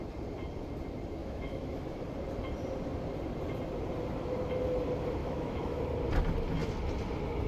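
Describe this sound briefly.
An MTR West Rail Line electric train runs into an underground station and brakes to a stop.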